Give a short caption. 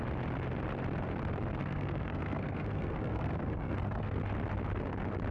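Triumph Bonneville's parallel-twin engine pulling along the road, heard from a bike-mounted camera under heavy wind noise.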